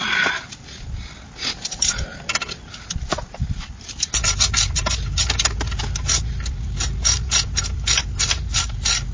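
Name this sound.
ratchet wrench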